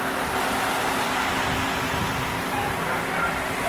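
Steady street traffic noise with the low, even hum of a motor vehicle engine running.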